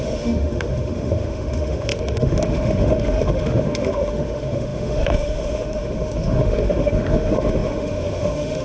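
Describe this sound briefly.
Muffled underwater noise heard through a sealed camera housing: a steady low rumble of moving water with gurgling from scuba divers' exhaled bubbles.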